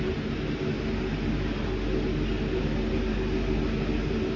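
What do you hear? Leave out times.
Inside the car of an Alstom MP05 rubber-tyred metro train running through a tunnel: a steady rumble with a low hum of several steady tones underneath.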